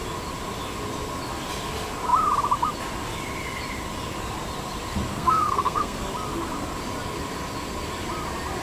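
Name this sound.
dove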